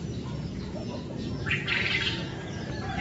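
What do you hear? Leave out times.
Small birds chirping faintly over a low steady background noise.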